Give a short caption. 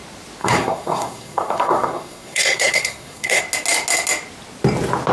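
A metal spoon scooping a chickpea and pork mixture and clinking against glass jars and a plastic bowl as the jars are packed: irregular clusters of sharp clinks, many with a short glassy ring.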